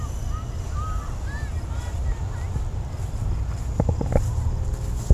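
Wind rumbling on the microphone, with a run of short bird chirps in the first half and a few sharp clicks about four seconds in.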